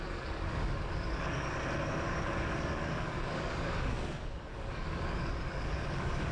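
Diesel engine and road noise of a Mercedes-Benz city bus, heard from the driver's seat as it drives slowly, with a brief dip in the sound about four and a half seconds in.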